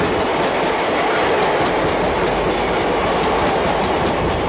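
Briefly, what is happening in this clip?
WDM-3A ALCo diesel-electric locomotive with its 16-cylinder ALCO 251 engine chugging steadily under power as it hauls an empty passenger rake past, with a deep rumble and the wheels clacking over the rail joints.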